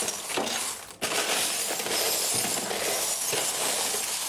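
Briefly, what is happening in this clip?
A large heap of tumbled crystal stones, gua sha stones and glass roller bottles clattering and clinking as a hand rakes and stirs through the bin. It is a continuous rattling jangle of stone on stone and glass.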